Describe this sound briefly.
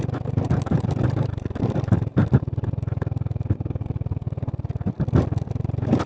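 Motorcycle engine running steadily at low speed, with scattered knocks and clatter as the bike jolts over a rough dirt track.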